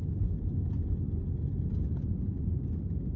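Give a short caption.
Steady low roar of engine and airflow inside the cabin of an Airbus A319 airliner in flight, with a few faint clicks.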